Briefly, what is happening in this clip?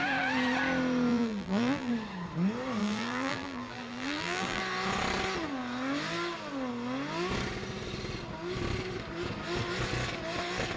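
Toyota GR Supra's swapped-in 2JZ straight-six revving up and down hard while it drifts in donuts.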